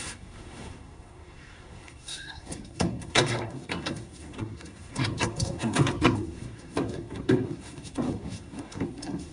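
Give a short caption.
A ratchet wrench clicking in runs as nuts are tightened down on a truck's front leaf spring mounting bolts, with clinks of metal on metal.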